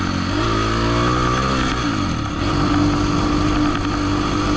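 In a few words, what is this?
dirt bike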